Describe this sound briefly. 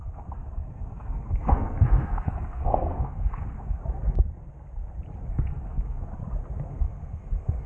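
Muffled underwater noise picked up by a camera held below the surface: a low, steady rumble of moving water.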